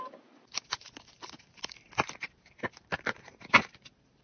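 Hands handling a cured resin piece and its silicone mould: a run of irregular sharp clicks and crackles for about three seconds, then quiet.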